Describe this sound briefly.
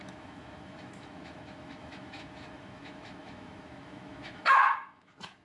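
Cavalier King Charles Spaniel barking.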